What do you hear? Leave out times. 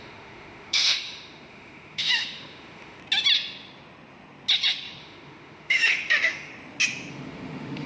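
Persian kittens mewing.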